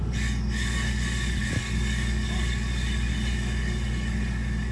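Kushiro Shitsugen Norokko train standing at a station with its diesel running in a steady low hum. A high hiss starts suddenly about a third of a second in and carries on.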